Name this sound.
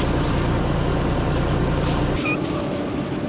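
rumble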